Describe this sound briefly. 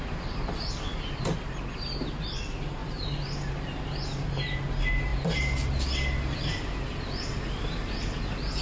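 A bird chirping over and over in a quick series of short, falling chirps. A few sharp taps cut in.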